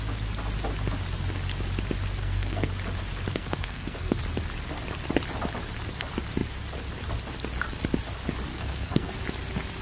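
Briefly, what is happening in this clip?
Steady rain falling, a constant hiss with many individual drops tapping close by at irregular moments.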